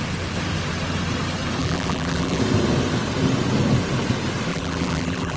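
Water rushing down a rocky hillside in several cascades and running across a flooded road: a steady, noisy rush with a heavy low rumble underneath.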